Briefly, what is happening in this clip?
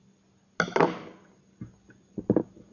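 Scissors cutting crochet yarn and being handled.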